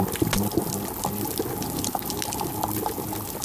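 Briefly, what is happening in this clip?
Underwater hydrophone sound of a reef at night: a constant crackle of scattered clicks from snapping shrimp.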